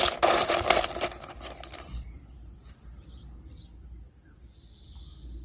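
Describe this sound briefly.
Plastic toy figures and shredded fragments clattering against a stainless steel bowl as a hand stirs and rummages through them.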